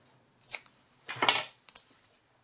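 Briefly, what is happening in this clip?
Paper crafting handling sounds: short rustles, clicks and snips of paper and small craft pieces being handled at irregular intervals, while 3D foam pads are readied for a card sentiment.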